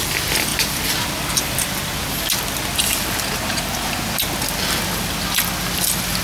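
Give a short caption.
A man eating grilled duck by hand.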